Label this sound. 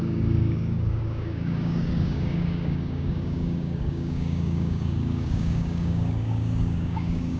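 motor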